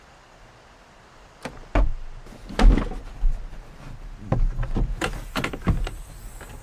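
Hinged bed-platform panel in a car-camping conversion being handled and lifted open on its gas strut: a run of knocks and thumps starting about one and a half seconds in, the loudest about two and a half seconds in, with a brief rustle near the end.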